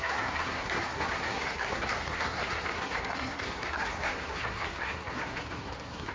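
Audience applauding, slowly dying down.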